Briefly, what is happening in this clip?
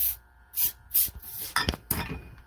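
Short hisses of gas vented from a beer bottle's neck as the thumb eases off the stopper of a DIY counter-pressure beer gun, letting pressure out so the beer keeps flowing in. There are about four hisses in quick succession.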